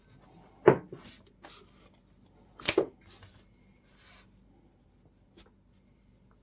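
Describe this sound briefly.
Handling of an iron hammer-axe head and a paintbrush on a paper-covered table.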